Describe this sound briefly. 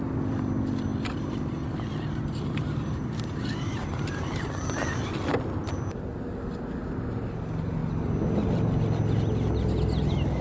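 Road traffic.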